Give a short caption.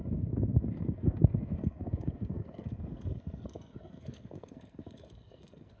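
Hoofbeats of two harness horses pulling sulkies at speed on a dirt track: a rapid drumming that fades steadily as they move away.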